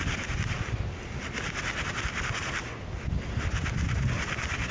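A knife scraping and shaving wood for tinder in repeated strokes, in bouts of about a second with short pauses between.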